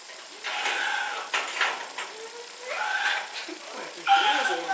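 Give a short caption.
A goat bleating repeatedly in short calls, mixed with people's voices.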